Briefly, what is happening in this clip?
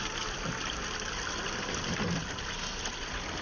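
Steady rush of running stream water.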